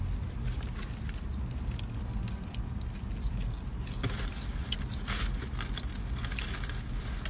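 Eating sounds: chewing and the crinkle of paper food wrappers, with scattered small clicks that thicken about halfway through, over a steady low rumble.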